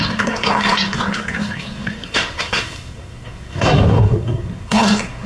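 Hydraulic oil trickling and dripping out of a Case 1845c skid steer's bucket cylinder into a catch bucket while the piston rod is worked in the barrel. Metal clinks from the rod are heard, with two loud knocks about three and a half and four and a half seconds in, over a steady low hum.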